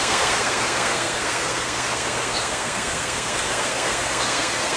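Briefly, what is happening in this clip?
Steady wash of sea surf.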